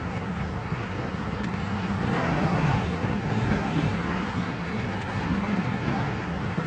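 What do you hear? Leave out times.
Steady road noise inside a moving car's cabin at highway speed: a constant tyre and engine hum.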